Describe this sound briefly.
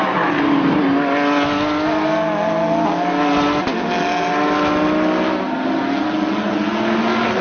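Several race cars passing in a pack, among them a Porsche 911 GT3 Cup car and open-cockpit prototype racers. Their engines overlap, revving up and down in pitch as they brake and accelerate through a corner and shift gears.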